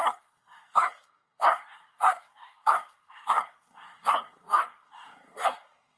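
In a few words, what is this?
dog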